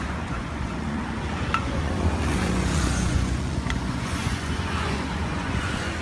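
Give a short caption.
Steady road-traffic rumble from passing vehicles, with a few sharp knocks of a stone pestle against a stone mortar as rujak dressing is ground.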